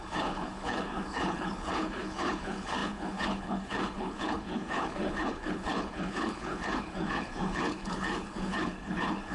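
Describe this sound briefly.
Midland 4F 0-6-0 steam locomotive 43924 pulling away with a train.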